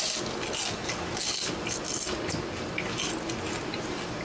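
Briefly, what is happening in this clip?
Close-up eating sounds: crunchy bites and chewing, with metal chopsticks clicking against a bowl, over a steady background hum.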